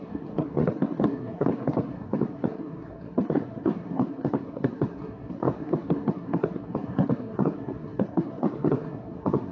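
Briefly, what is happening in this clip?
A fireworks display firing in a dense barrage.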